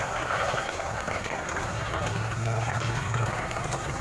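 Thick tamarind curry with okra simmering in a kadai: a steady patter of small bubbles popping and plopping. A ladle goes in to stir it near the end.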